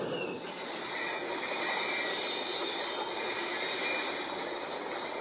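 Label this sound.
train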